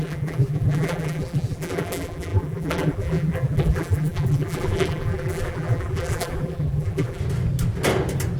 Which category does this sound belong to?
Soundscapes > Indoors